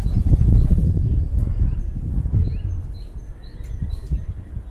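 Small birds chirping in short, high chirps several times, over a low rumble that fades toward the end.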